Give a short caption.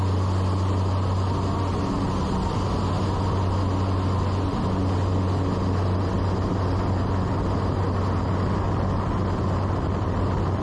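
Twin-engine propeller aircraft at takeoff power through its takeoff roll and lift-off: a loud, steady low propeller drone.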